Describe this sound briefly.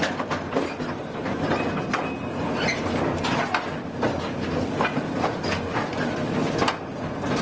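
Mine transport carrying miners underground, rattling and clattering with a steady low hum and many sharp metal clanks.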